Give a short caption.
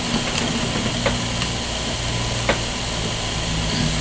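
Scattered faint clicks and taps of fingers handling the small plastic body of an SJ4000 action camera while tucking its internal wires, over a low steady hum.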